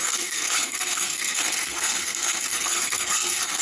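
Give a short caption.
Flat metal spatula clinking and scraping rapidly against an aluminium kadai while stirring boiling sugar syrup, which is being cooked down to one-string consistency.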